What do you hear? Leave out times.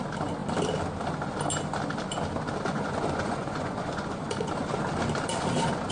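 A metal teaspoon clinking against glass and ceramic jars and a ceramic plate as seasoning is scooped out and sprinkled onto a plate of spaghetti: a scatter of short, light clinks and taps. Under it runs a steady hiss of rain.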